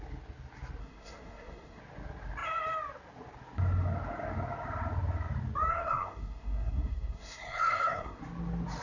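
A cat meows three times, each call rising then falling in pitch, the third the longest. A low rumble runs underneath from about three and a half seconds in.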